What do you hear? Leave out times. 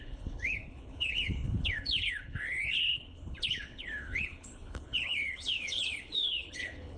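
A caged songbird singing continuously.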